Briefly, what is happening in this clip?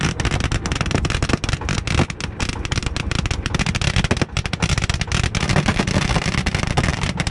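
Small fishing boat's engine running.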